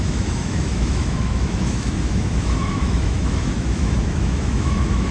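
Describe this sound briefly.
Freight cars rolling over a steel girder railroad bridge: a steady low rumble of wheels on rail, mixed with wind buffeting the microphone.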